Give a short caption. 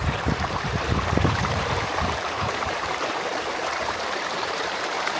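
Thermal spring water rushing down a narrow channel cut in the travertine.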